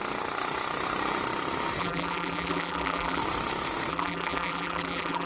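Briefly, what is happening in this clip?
Rental go-kart's 270cc four-stroke Honda single-cylinder engine, heard from on board, running hard at speed. Its pitch rises and falls as the throttle is opened and lifted through the corners, with a few brief dips in loudness.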